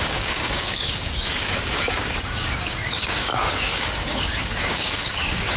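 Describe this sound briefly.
Cucumber vine leaves rustling and crackling as hands push through them to pick cucumbers, with a few louder crackles and faint bird chirps in the background.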